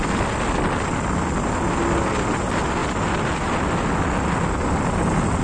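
Steady rush of wind on the microphone and road noise from a moving vehicle driving along a country road.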